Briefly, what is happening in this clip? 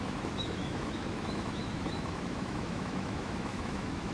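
Steady outdoor background hiss with a few faint, short, high chirps from small birds scattered through it.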